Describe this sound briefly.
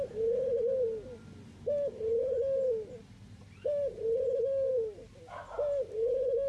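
Ringneck dove cooing.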